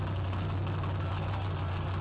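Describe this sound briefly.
Monster truck engine running steadily at low revs. It is very loud and close, with a deep, even hum that does not rise or fall.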